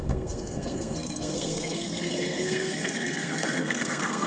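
Water running steadily from a kitchen mixer tap into a bowl in the sink, after a click or two as the tap is opened.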